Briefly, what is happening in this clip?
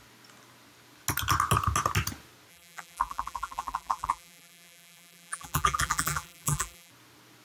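Typing on a computer keyboard: bursts of rapid keystrokes with short pauses between them.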